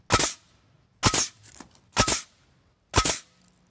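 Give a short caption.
Pierce 21-degree pneumatic framing nailer driving nails into wooden boards.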